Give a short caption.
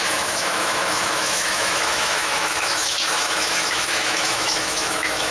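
A shower running, its water spraying steadily.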